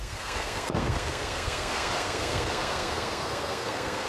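Aerial firework shell bursting: one sharp boom about a second in, over a rushing hiss that slowly fades.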